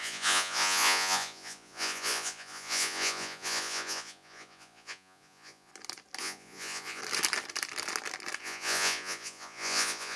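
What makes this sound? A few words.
plastic bag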